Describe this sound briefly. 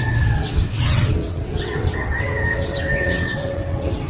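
Rooster crowing several times.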